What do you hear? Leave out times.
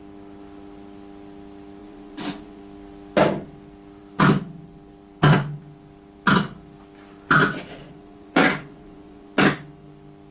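Data East Star Wars pinball machine cycling its solenoid coils in the self-test.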